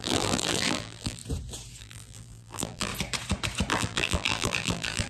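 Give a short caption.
A deck of cards being handled and shuffled.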